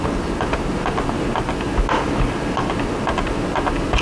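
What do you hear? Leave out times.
Small, irregular clicks and ticks of a screw being fitted and turned with a hand screwdriver into the plastic bottom case of a Lenovo B590 laptop.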